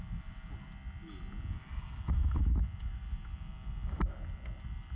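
Steady low rumble and hum on a small boat at sea, with wind on the microphone. A pair of low thumps comes about two and a half seconds in, and two sharp clicks follow near the end.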